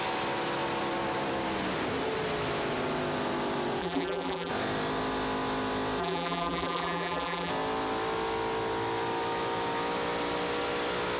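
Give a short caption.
Racing boat's engine running hard at speed, over a rush of wind and water.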